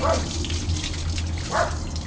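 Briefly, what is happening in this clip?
Garden hose spraying water over a dog's coat and splashing onto wet concrete, a steady faint hiss.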